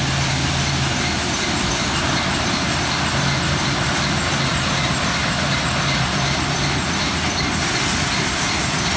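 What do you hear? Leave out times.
Specialty Equipment Futura Millennium touchless automatic car wash running a high-pressure spray pass: a steady hiss of water jets over the low hum of the pump.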